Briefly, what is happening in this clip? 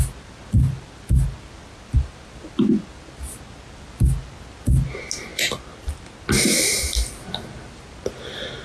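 Typing on a computer keyboard.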